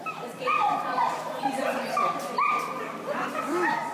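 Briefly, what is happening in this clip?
Dog yipping and whining in excitement while running an agility course: a string of short high-pitched yips.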